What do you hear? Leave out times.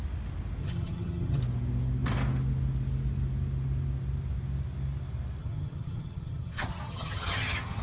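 Old 1962 Ford F-350 truck engine running at a steady idle.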